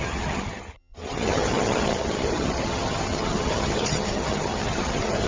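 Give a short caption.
Small stream rushing steadily over shallow riffles.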